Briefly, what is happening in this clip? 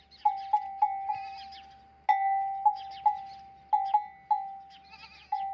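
A livestock bell clanking in uneven, swinging strikes, each one ringing out briefly, with a few short bleating calls between the strikes.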